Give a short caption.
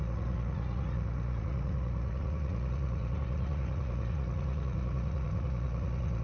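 Passenger boat's engine running steadily under way, a low, even hum that holds the same pitch throughout.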